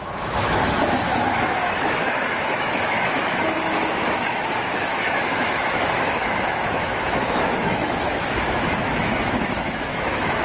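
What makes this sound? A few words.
passing train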